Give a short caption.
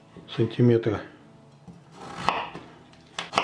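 Kitchen knife slicing a raw potato into fry sticks.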